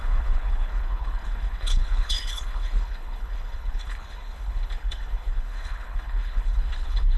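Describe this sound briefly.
A metal chair caught on a grappling hook is hauled up by rope, knocking and clanking against a concrete seawall.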